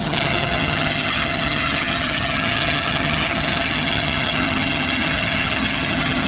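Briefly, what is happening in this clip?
Helicopter in flight: a fast, even rotor beat over a steady engine whine.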